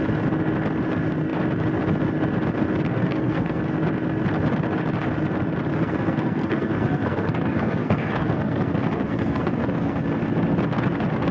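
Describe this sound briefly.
Motorboat's outboard engine running steadily at cruising speed, with wind buffeting the microphone and water rushing past the hull.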